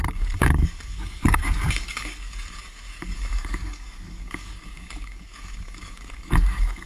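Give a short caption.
Ice skates and a hockey stick on natural ice, recorded by a camera on the stick: scattered sharp knocks and scrapes, a few single knocks through a quieter middle stretch.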